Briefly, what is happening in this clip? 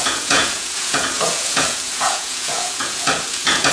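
Wooden spatula stirring and scraping cabbage rice with fresh cut tomatoes in a frying pan over a gas flame.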